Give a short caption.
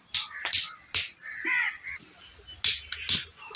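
A hammer knocking short red clay-brick stakes into dry dirt.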